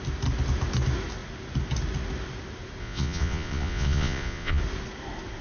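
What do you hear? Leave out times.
Computer keyboard typing in short bursts of keystrokes with pauses between them.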